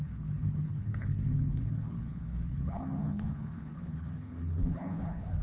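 A steady low rumble, with a dog barking twice in the distance, about two and a half seconds in and again around four and a half seconds in.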